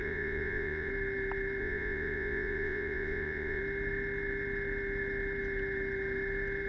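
Underwater scooter (DPV) motor running at a steady speed, heard underwater: a constant whine with one low and one high tone over an even rush.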